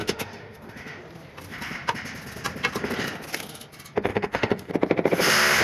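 Quick runs of sharp taps on a ceramic wall tile as it is bedded into its adhesive with the hand and a wooden-handled mallet, twice: at the start and again past the middle. A louder, harsh, noisy sound lasting more than a second follows near the end.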